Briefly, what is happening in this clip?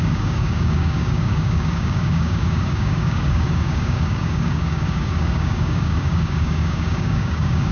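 Steady low rumble of kitchen ventilation machinery, unchanging throughout, with a faint thin hum above it.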